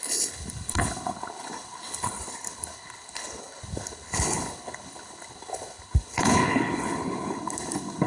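Scattered firecracker and fireworks bangs going off at uneven gaps, about six sharp reports in all. The loudest comes about half a second in, and a double bang around six seconds in is followed by a long rumbling echo.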